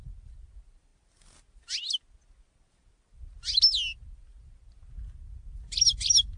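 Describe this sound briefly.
European goldfinch singing: short bursts of rapid, high twittering with pauses between.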